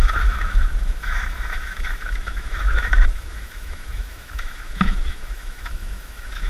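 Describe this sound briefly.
Skis sliding and scraping through snow in uneven surges of swishing, over a low rumble of wind buffeting the microphone.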